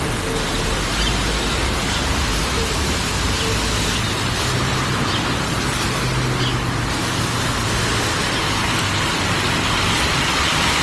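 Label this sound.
hiss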